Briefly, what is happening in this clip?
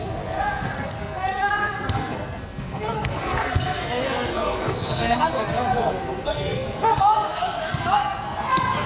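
Basketball game in a large indoor hall: the ball bouncing on the wooden court, and players' voices calling out and echoing through the hall.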